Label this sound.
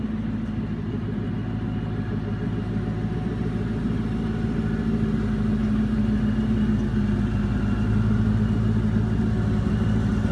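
car engine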